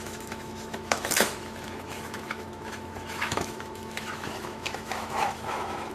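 Cardboard food packaging being torn open and handled: a sharp rip at the start, a few more sharp snaps and taps, then softer rustling near the end, over a faint steady hum.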